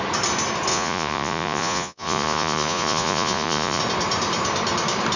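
A sharp click as the stainless steel lid goes on the pot. Then ground beef sizzling under the lid, a steady dense crackle of rapid tiny pops, which cuts out briefly about one and a half seconds in.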